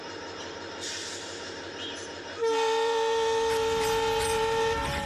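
HO scale model freight train running past with a rising rumble of motor and wheels. About two seconds in, a loud multi-tone diesel locomotive horn sounds steadily for just over two seconds. Near the end the wheels click over the rail joints.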